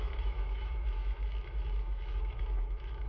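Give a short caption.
Steady wind rumble and road noise on a handlebar-mounted action camera while a bicycle is ridden along a road, with a few sharp knocks and rattles from bumps in the road.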